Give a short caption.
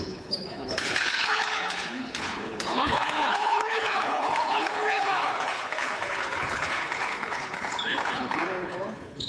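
A basketball bouncing on the court during play, amid voices of players and spectators, echoing in a large sports hall.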